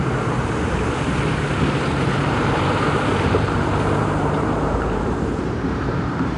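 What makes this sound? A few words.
engine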